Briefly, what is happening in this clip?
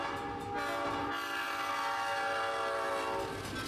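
Diesel locomotive air horn on a passing EMD E8 sounding several long blasts.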